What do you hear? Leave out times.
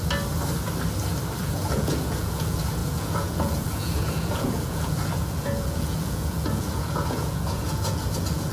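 A wooden spatula stirs food in a large aluminium pot, with scattered knocks and scrapes against the metal. The food sizzles steadily underneath, over a low steady hum.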